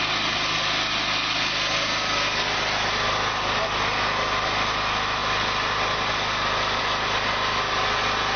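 Volvo Viking army truck's diesel engine running steadily at an unchanging level.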